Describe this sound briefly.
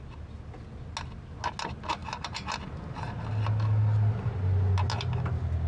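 Screwdriver prying at a stuck water pump on a 2009 Honda Odyssey V6: irregular metallic clicks, knocks and scrapes as the blade levers against the pump and engine block to break the pump loose.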